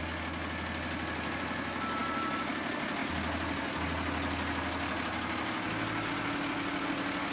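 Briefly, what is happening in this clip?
A 1963 Morris FFK-140 truck's engine idling steadily.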